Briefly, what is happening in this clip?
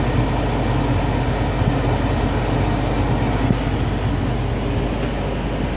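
Egg rolls frying in oil in a nonstick pan, with a steady sizzle over a low hum.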